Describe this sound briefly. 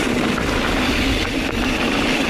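Kona Process 134 mountain bike riding a rough dirt trail.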